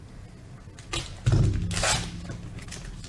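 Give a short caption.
A foil trading-card pack wrapper torn open by hand.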